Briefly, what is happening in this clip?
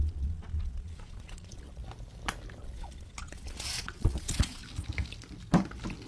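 Mustard squeezed from a plastic squeeze bottle onto a turkey leg.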